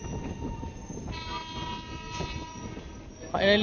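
Local train running over the rails with a steady rumble. A train horn sounds as one steady note from a little over a second in, lasting about two seconds.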